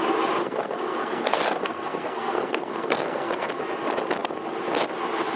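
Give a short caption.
Wind buffeting the microphone in gusts over the rush of white water churned along a moving ferry's hull.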